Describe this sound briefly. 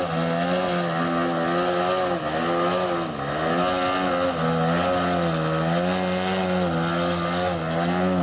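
Engine and propeller of a radio-controlled scale Edge 540 aerobatic model plane, the pitch repeatedly rising and dipping as the throttle is worked through manoeuvres.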